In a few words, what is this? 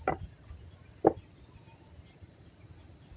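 knocking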